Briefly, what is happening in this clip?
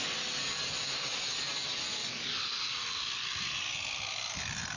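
Angle grinder grinding on the steel plate of a boat hull, a steady gritty whine.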